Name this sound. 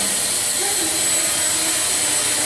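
quadcopter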